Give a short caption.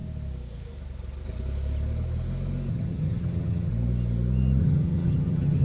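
A motor vehicle engine running close by.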